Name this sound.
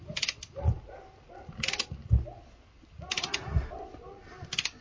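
ratchet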